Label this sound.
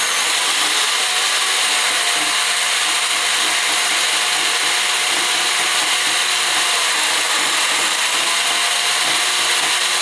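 electric drill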